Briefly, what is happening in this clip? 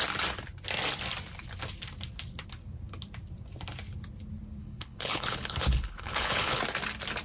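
Plastic packaging and drill bags crinkling and rustling as a diamond painting kit is unpacked.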